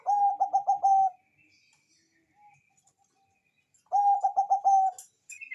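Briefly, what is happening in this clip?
Zebra dove (Bangkok perkutut) cooing.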